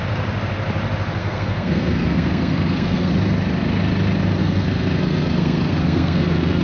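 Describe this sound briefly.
Engine running at idle.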